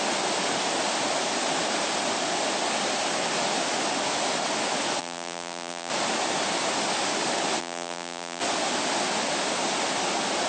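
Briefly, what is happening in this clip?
A shallow river rushing and tumbling over rocks: loud, steady, unbroken water noise.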